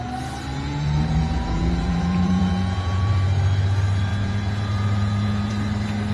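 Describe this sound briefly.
Pratt & Whitney Canada PT6A-20 turboprop starting.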